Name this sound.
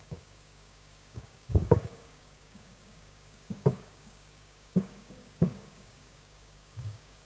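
microphone handling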